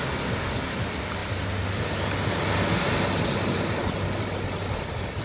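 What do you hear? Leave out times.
Small waves breaking and washing up a sandy beach in slow swells.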